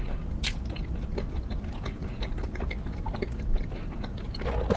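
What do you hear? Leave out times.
Close-miked biting and chewing of a pizza croffle, a crisp waffle-pressed croissant topped with cheese and tomato, with scattered sharp crunches and mouth clicks.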